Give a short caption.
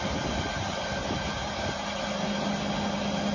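Volkswagen Touareg's 5.0-litre V10 TDI diesel engine idling steadily, heard at the exhaust tailpipe, with a few brief knocks along the way.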